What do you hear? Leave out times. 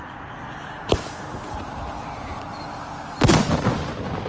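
Homemade aerial firework shell: a sharp bang as it is fired from the ground.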